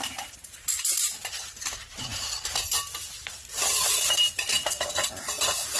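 Sharp metallic clinks and scrapes of a steel exhaust cutout cap and its V-band clamp being handled and fitted against the car's exhaust pipe, the cap that closes off the cutout for street driving.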